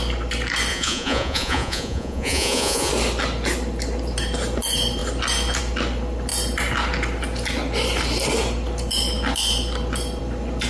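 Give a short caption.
A person eating ramen: utensils clicking and tapping against a bowl, with chewing and a few longer slurps of noodles.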